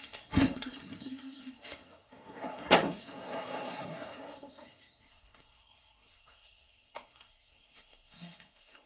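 A diesel engine slung from a bamboo pole is set down on a dirt floor: two heavy thuds with knocks, about two seconds apart, the second the louder, then fainter scraping and shuffling.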